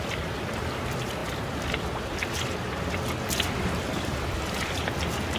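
Strong wind of about 25 knots buffeting the microphone over choppy sea around an anchored small sailboat, a steady rumbling rush. Scattered short ticks and splashes of water slapping around the boat run through it.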